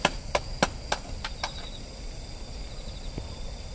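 A quick run of light metallic clicks and taps, about six in the first second and a half, from a steel frying pan being handled on a small camp stove. A steady high insect trill, such as crickets, carries on behind.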